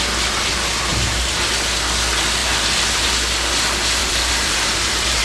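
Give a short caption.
Hose spray nozzle running a steady jet of water onto live blue crabs in a stainless steel sink, rinsing the mud off them.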